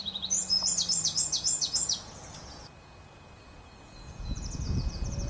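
Small songbird singing: a quick run of high, downward-sweeping notes lasting about two seconds, then a fainter, faster phrase near the end. A low rumble rises under the second phrase.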